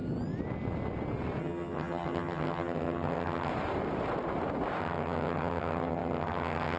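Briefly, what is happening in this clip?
Electric motor and propeller of an EPP-FPV radio-controlled plane heard from on board, throttling up.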